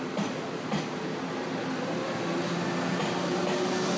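Taiwan Railway E1000 push-pull Tze-Chiang express passenger cars rolling past as the train pulls out of the station, a steady rolling rumble growing slightly louder. Two pairs of wheel clicks, one about half a second in and another about three seconds in, as the bogies' axles cross a rail joint.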